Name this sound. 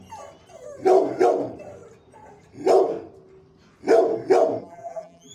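dog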